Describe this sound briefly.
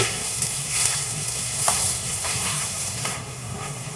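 Chicken fried rice being stirred and tossed in a nonstick frying pan: a steady sizzle with a few light knocks against the pan.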